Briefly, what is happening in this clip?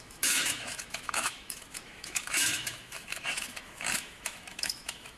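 Cordless power tool run in repeated short bursts, over a dozen times, backing out the front pump bolts in the bell housing of a 6R80 automatic transmission.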